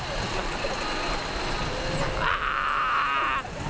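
Wind rushing over the microphone and the rumble of a small wild-mouse-style roller coaster car running along its track. A high-pitched sound rises about two and a half seconds in and lasts about a second.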